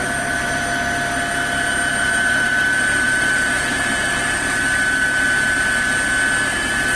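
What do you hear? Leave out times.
Steady helicopter turbine and rotor noise heard from aboard the helicopter, a constant high whine over a rumble.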